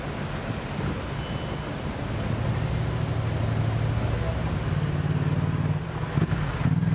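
Street traffic with a vehicle engine running close by, a low steady hum that grows louder about two seconds in. A few short knocks come near the end.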